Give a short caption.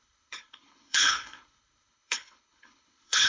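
Hand hammer striking a flatter held on a steel rivet head, with the work on the anvil.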